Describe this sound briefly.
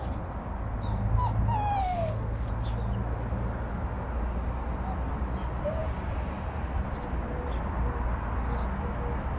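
German shepherd puppies whining and yipping briefly while tussling in play, a few short falling whines.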